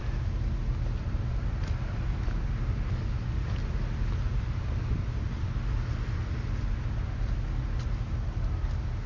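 A boat's engine running steadily, with a constant low hum, mixed with wind buffeting the microphone.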